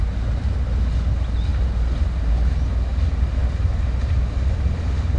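Wind buffeting an outdoor camera microphone: a steady, ragged low rumble with a faint hiss over it, breaking off abruptly near the end.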